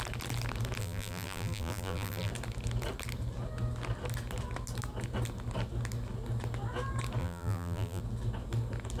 Sound effects > Objects / House appliances
We were wrapping presents for my daughter's birthday and I decided to stop and ball up the scrap cellophane wrap. This sound was recorded using a Samsung Galaxy S23+ with the mobile app "WaveEditor" and finessed it with Adobe Audition.